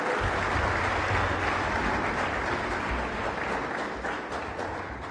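Congregation applauding in a hall, a dense steady clapping that dies down near the end.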